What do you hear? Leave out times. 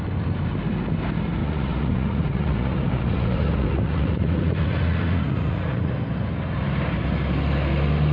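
Heavy boom truck's diesel engine running as it drives past and pulls through an intersection, a steady engine drone with road noise.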